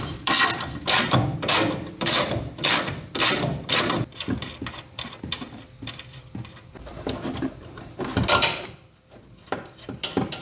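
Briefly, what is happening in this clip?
Hand tools and metal parts being worked during a truck suspension install.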